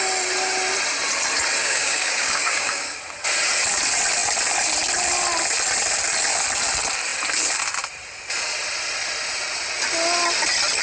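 Dense crackling and crunching as a car tyre rolls slowly over objects on asphalt and crushes them, with a few short squeaks. The sound breaks off briefly twice.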